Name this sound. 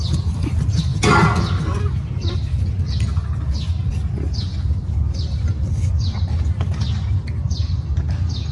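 animal call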